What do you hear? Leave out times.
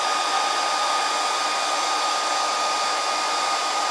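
Handheld hair dryer running steadily, a constant rush of air with a steady thin whine, blown over a leather seam to dry the contact cement.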